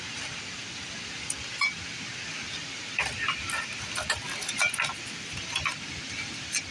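A scatter of light clicks and taps, some with a brief ring, over a low steady room hum; most of the clicks fall in the middle, with one about one and a half seconds in and one near the end.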